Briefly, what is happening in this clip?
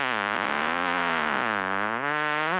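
Farts.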